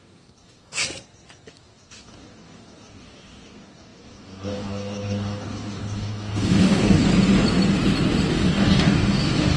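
An engine's steady hum comes in about four and a half seconds in and turns louder and rougher about two seconds later. Under the quiet first half, crickets chirp faintly, and there is a single sharp click about a second in.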